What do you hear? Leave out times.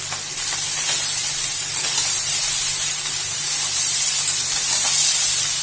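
Fried rice sizzling in a metal pan as a metal spatula turns and tosses it, the sizzle rising and easing with the strokes. A steady low hum runs underneath.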